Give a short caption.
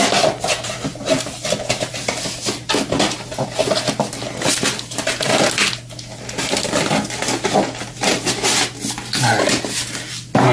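Irregular clicks, light knocks and rustles of paper and plastic being handled on a desk, over a steady low hum.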